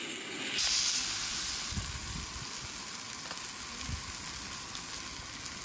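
Meat sizzling on a hot camp grill: a steady frying hiss that swells about a second in, with a click and a few dull knocks as it is handled.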